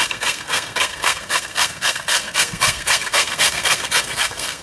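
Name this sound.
grater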